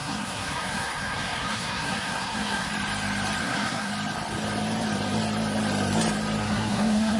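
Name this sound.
motorcycle engine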